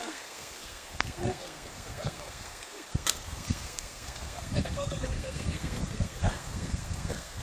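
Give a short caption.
Distant, indistinct voices over the steady rush of a shallow river, with scattered sharp clicks and clinks.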